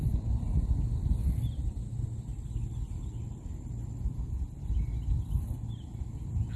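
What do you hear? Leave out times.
Outdoor marsh ambience: a fluctuating low rumble of wind on the microphone, with faint, scattered bird chirps.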